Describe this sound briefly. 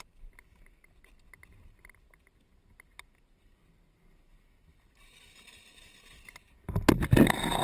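Scattered knocks and rustling from handling a downed, mud-soaked dirt bike.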